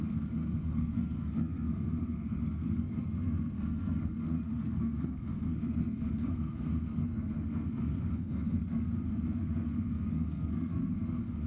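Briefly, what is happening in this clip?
A 1967 Camaro drag car's freshly built engine running loudly and steadily at low speed.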